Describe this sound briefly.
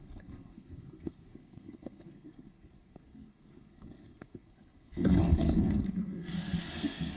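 Scuba diver's regulator exhaust bubbling underwater.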